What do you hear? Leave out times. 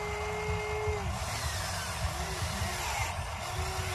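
Huina 580 RC excavator's electric motors running with a steady whine as the arm and bucket work the soil, the pitch dipping and shifting with the load.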